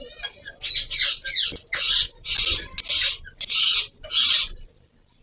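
A mating pair of rose-ringed (Indian ringneck) parakeets calling: a rapid run of about eight loud, raspy calls over four seconds, after a few faint chirps at the start.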